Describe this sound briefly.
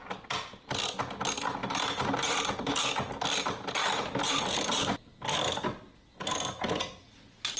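Ratchet wrench with a 7/16-inch socket clicking in quick runs as a nut is tightened onto a steel bolt, with brief pauses between strokes.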